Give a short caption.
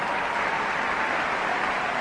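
Large audience applauding steadily in a concert hall.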